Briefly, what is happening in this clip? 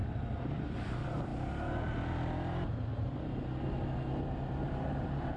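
ATV engine running under way on a dirt trail, its pitch rising and falling with the throttle, with rough rushing noise from the ride over it.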